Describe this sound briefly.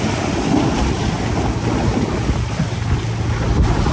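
Sea waves washing and splashing over a rocky shore, swelling and easing as each wave comes in, with wind buffeting the microphone.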